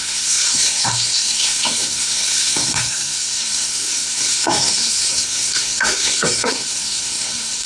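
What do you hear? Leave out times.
Sliced onions and grated carrot sautéing in oil in a stainless steel pan with a light sizzle, while being stirred, with scrapes and taps of the utensil against the pan.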